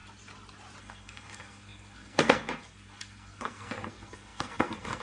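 Packaging and parts of an aquarium LED light being handled during unboxing. After a quiet start there is one loud knock about halfway through, then a scatter of lighter clicks and knocks.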